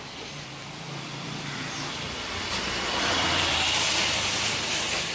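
A motor vehicle passing nearby: a low engine hum and road rush swell to a peak about four seconds in, then fade, over the faint hiss of a gas-welding torch flame.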